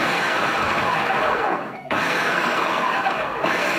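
Food processor motor running, whirring the flour and salt together in the bowl. It stops for a moment about two seconds in, then starts again.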